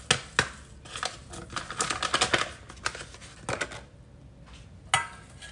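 Scattered light clicks and taps, with some crinkling, as a sachet of flan powder is emptied into a stainless steel saucepan with a whisk resting in it.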